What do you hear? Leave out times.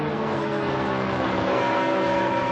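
Engine of a 1978 Ligier Matra Formula One car, a Matra V12, heard onboard at racing speed. It climbs through the gears with brief dips at each upshift and holds a high steady note.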